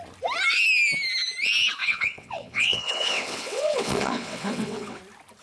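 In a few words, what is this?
child squealing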